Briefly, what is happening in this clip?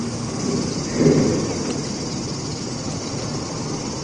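Insects chirring steadily in a high, even band.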